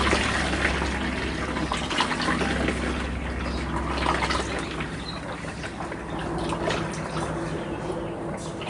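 Soapy water poured from an aluminium pot through a plastic funnel into a plastic sprayer bottle, trickling and splashing faintly as it fills.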